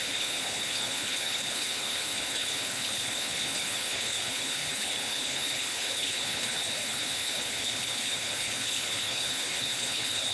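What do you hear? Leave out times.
Makino A71 horizontal machining center running under power: a steady mechanical whine with a high tone over a hiss.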